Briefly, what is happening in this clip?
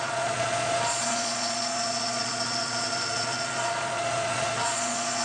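RF45 CNC milling machine cutting a 1911 pistol slide with a small end mill, the spindle running steadily under cut.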